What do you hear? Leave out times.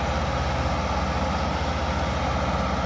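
Massey Ferguson tractor diesel engines labouring under heavy load as a 385 tows a stuck tractor and loaded sugarcane trolley by chain.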